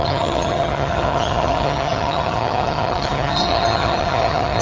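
Basketball bouncing on a hardwood gym floor in repeated thuds during play, over a steady hall din. A brief high sneaker squeak comes near the end.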